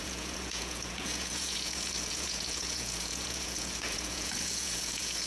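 Oil sizzling in a small pan as a tempering of coriander seeds, curry leaves and green chillies fries in it, with a few sharp pops.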